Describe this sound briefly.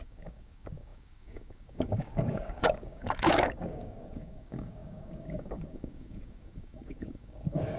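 Underwater sound heard through a camera housing.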